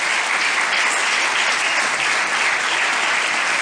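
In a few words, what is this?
audience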